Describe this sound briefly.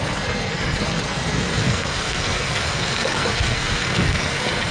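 Bacon sizzling steadily in a frying pan over a wood-burning camp stove.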